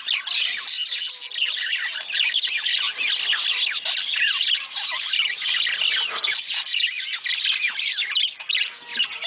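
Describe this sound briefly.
Budgerigars chattering and squawking: a dense, unbroken stream of quick high chirps and squawks.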